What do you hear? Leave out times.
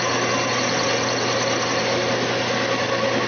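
Metal lathe running steadily with a constant hum while the tool takes a turning cut on an aluminium workpiece.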